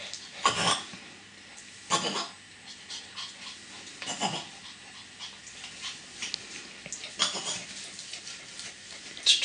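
A small dog making short, sharp play noises, about five of them a couple of seconds apart.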